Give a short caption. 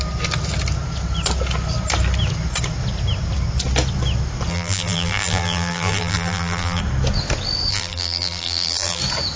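Irregular sharp clicks and snaps of cassava roots and stems being handled and broken off by hand, over a low steady rumble.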